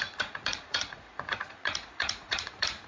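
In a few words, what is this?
piston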